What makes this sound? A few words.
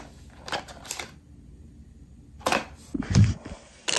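plastic wrapper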